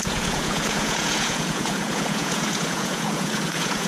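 Low, steady lapping of lake water around a plastic kayak hull, with a light rush of wind, and one small click just after the start.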